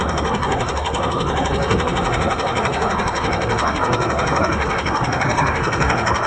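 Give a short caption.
Indistinct talking in the background, with no words clear, over a steady hiss.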